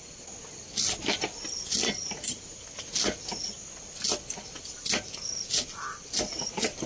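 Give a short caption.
Sharp knocks and clinks of kitchen utensils and cookware at irregular intervals, over a steady high-pitched chorus of forest insects.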